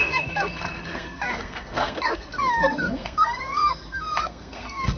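A puppy whining and whimpering in a run of short, high cries that slide up and down in pitch.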